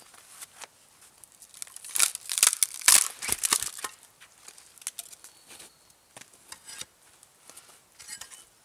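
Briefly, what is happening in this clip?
Hatchet splitting firewood on a chopping block.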